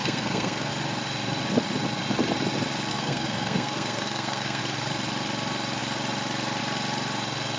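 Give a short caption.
Kohler 25 hp gasoline engine running steadily, driving a small 25-cubic-foot feed mixer as it tumbles a load of hay.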